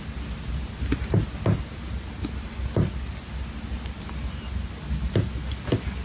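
Five short, sharp clicks spread over a few seconds against a quiet room with a faint low hum.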